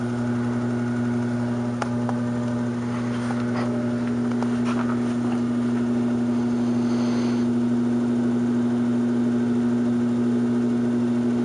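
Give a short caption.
Pottery wheel motor running with a steady hum while the wheel spins.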